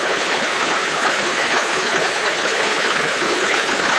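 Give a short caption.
Shallow, clear upstream river babbling steadily over stones.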